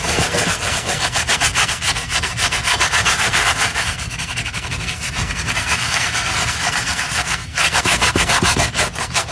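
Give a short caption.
Stiff-bristled wooden shoe brush scrubbing a soap-lathered fabric sneaker upper in quick, continuous back-and-forth strokes: a dense scratchy rasp.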